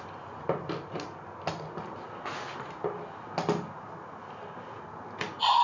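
Mattel Scorpios Rex toy dinosaur being walked and handled, its plastic legs and joints giving a string of light clicks and knocks. Near the end comes a loud roar from the toy's sound feature, lasting about a second.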